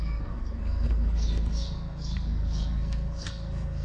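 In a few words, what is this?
birds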